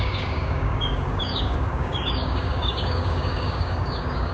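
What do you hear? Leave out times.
Baby chicks peeping: a fast, continuing run of short, high, falling peeps.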